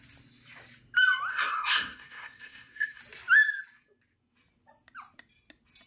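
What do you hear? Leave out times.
Young puppies yipping and barking: short, high-pitched yaps in quick runs of several at a time.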